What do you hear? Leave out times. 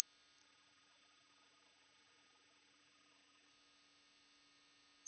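A steady, continuous pure sine-wave test tone at 7968 Hz, a single high-pitched whistle-like note held at constant level, used for checking speakers and headphones.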